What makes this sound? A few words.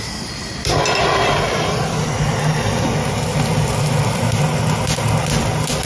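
propane torch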